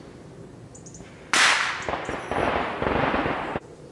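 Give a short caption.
A turning-target mechanism swinging targets on a range frame.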